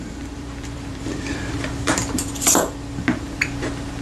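A few light metallic clicks and ticks, mostly in the second half, as steel tweezers handle a small pin against a metal camera mount ring. A faint steady hum runs underneath.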